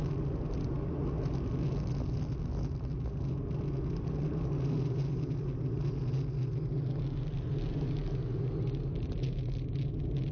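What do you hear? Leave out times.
Wind buffeting and road noise picked up by a camera on a moving bicycle: a steady, loud, low-pitched rush.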